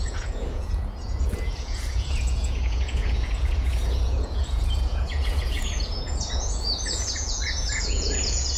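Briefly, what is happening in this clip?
Several forest songbirds singing.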